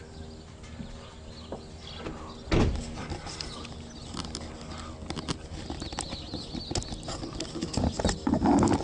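A single loud thump about a third of the way in, a pickup truck's door being shut, over a faint steady hum. Near the end comes a cluster of knocks, clicks and scrapes as a camera is handled on the truck's hard tonneau cover.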